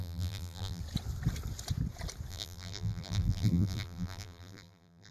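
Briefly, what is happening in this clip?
A pig grunting and snuffling as it feeds from a plastic tub, with short smacking clicks throughout. The sound drops off for a moment.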